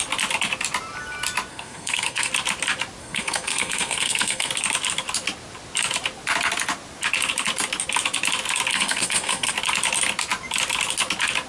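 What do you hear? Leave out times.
Steady fast typing on a Befriend iMagic G-MASTER Custom LED mechanical keyboard with clicky blue switches: a dense stream of sharp key clicks, broken by a few brief pauses.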